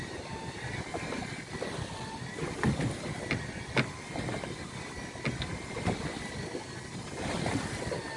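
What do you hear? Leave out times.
Tuff Winch TW200 electric anchor winch running as it hauls the anchor line aboard. A whine that wavers in pitch as the load changes.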